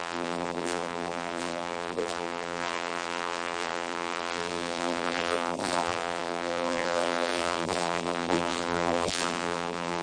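Shallow stream rushing over stones while a bundle of palm fibre is dunked and swished in the water. The water pours and sprays off the fibre as it is lifted out, with three loud splashes in the second half.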